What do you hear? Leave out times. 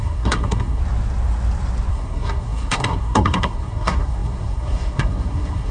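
A wrench tightening the nut that holds an air-conditioner condenser fan on its motor shaft: scattered, irregular metal clicks as the wrench works the nut, over a steady low hum.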